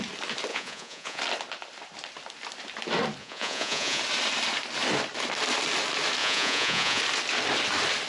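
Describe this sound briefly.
Sheet plastic rustling and crinkling as it is unrolled and spread over a plank floor, with scattered knocks.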